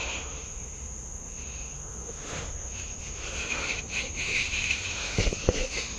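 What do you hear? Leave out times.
A steady high-pitched chorus of summer insects runs throughout.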